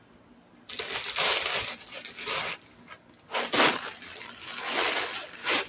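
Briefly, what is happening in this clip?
Rough rustling and scraping noise in several bursts.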